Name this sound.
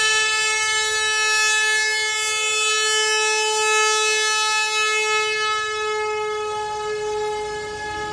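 bus horn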